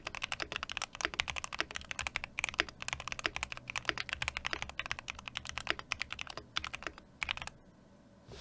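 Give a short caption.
KBD8X MKII mechanical keyboard with Alpaca linear switches on a brass plate and GMK keycaps, typed on fast and continuously: a dense stream of keystroke clacks.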